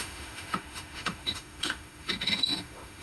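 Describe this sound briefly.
Electric drill mounted in a homemade drill press.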